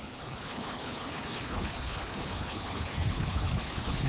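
Chorus of insects giving a steady high-pitched drone, with an uneven low rumble underneath that swells near the end.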